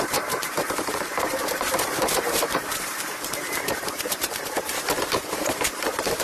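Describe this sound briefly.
Brush scrubbing rusty pistons and connecting rods under vinegar in a plastic tub: liquid sloshing and splashing, with many small, irregular clicks and scratches.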